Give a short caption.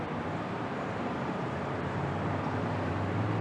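City ambience.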